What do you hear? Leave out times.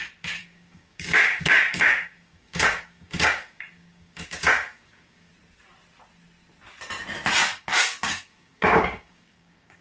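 Kitchen knife chopping vegetables on a wooden cutting board: irregular single cuts and quick runs of two or three strikes.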